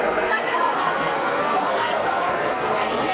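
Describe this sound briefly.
Crowd chatter: many people talking at once, a steady hubbub of overlapping voices with no one voice standing out.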